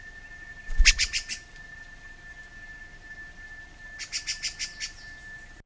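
Pale-breasted thrush giving quick runs of sharp, clicky call notes, one run about half a second in with a low thump, and another of about seven notes near the end, over a steady thin whine. The sound cuts to near silence near the end.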